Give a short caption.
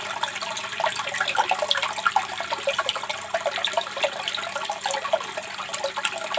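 Water pouring steadily from a pipe and splashing into a pool, a continuous gurgling and splashing.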